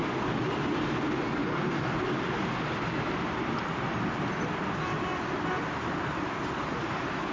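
Steady, even background rumble of distant road traffic.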